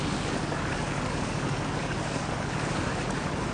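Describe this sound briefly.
Westerly Centaur yacht's inboard engine running steadily under way, with water rushing along the hull and wind on the microphone.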